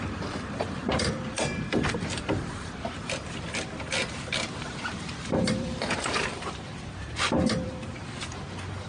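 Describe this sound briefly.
Irregular metal clicks and clinks of a hand wrench on a front brake caliper as the bottom caliper bolt is loosened and taken out, a few sharper clinks ringing briefly.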